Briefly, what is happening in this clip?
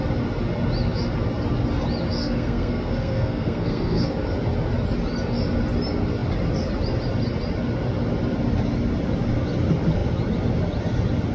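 Quadcopter drone hovering, its propellers giving a steady hum, with faint high chirps scattered through it.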